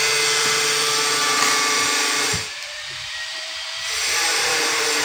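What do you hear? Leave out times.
Steady machine whirring with a low hum, like a small motor running.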